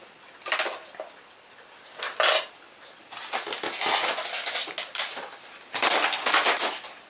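Handling noises from hard plastic parts being pulled out of a polystyrene foam packing tray: a couple of brief knocks, then longer scraping and rubbing against the foam, loudest about five and a half seconds in.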